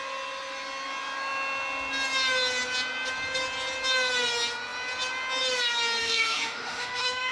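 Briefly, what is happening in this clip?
Handheld electric power plane planing wooden hull planking.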